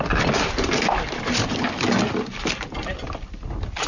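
Footsteps and a dog's paws on collapsed-building rubble: broken bricks, tiles and metal roofing sheets clattering and crunching in irregular knocks.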